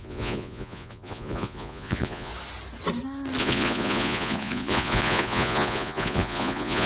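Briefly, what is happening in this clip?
A cardboard shipping box being opened by hand.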